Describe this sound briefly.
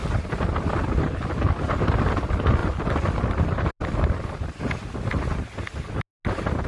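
Wind buffeting the microphone aboard a boat moving across choppy water, with the steady rush of the boat underway.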